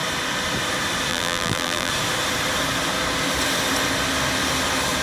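Sydney Trains double-deck electric suburban train passing at speed: a steady rushing rail noise, with a faint low hum coming in about halfway through. A single sharp click sounds a little under two seconds in.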